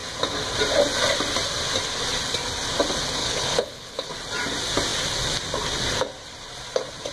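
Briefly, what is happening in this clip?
Hot oil sizzling and bubbling in a steel cooking pot while a slotted metal spatula stirs it, with scattered clicks and scrapes of metal on the pot.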